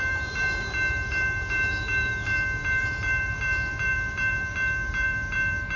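Railroad crossing warning bell ringing in a steady, even rhythm of about two to three strokes a second as the crossing gates come down, warning of an approaching train.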